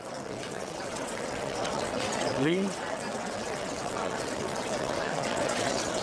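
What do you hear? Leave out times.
Steady rushing noise like running water, unbroken throughout.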